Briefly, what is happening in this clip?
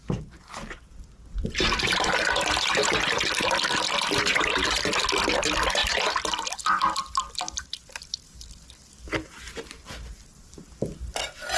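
Kitchen sounds of bowls and utensils being handled.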